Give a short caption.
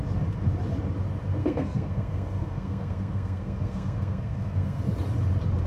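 Interior running sound of a JR 225-5100 series electric train's motor car with a Toshiba IGBT inverter: a steady low rumble from the wheels on the rails, with occasional clicks over rail joints.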